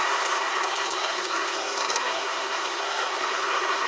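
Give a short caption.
Hot oil sizzling steadily in a frying pan as a breaded chicken tender fries, with scattered light crackles and pops, over a faint steady hum.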